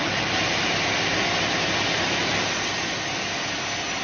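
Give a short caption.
Large sawmill band saw cutting lengthwise through a log, a steady rushing sawing noise over the machine's running hum.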